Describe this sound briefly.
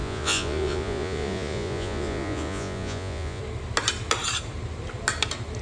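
Metal spoon and fork clinking and scraping against a plate while eating.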